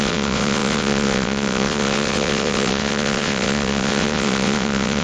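Maruti Suzuki Celerio's engine idling steadily with a constant hum, heard from over the open engine bay.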